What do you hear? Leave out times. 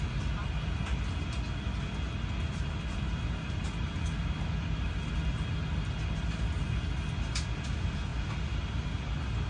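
Steady low drone inside an Airbus A350-900 cabin while the aircraft stands still: the air-conditioning and ventilation hum, with a few low steady tones and a few faint clicks.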